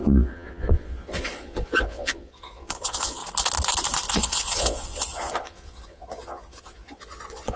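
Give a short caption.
Copper motor-winding wire melting down in a glowing crucible inside a small metal-melting furnace: several stretches of crackling, hissing noise with scattered clicks and scrapes of metal, and short quiet gaps between.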